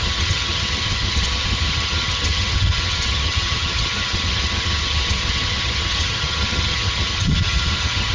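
Scattered faint computer mouse clicks over a steady hiss and electrical whine, with two dull low thumps, about three seconds in and near the end.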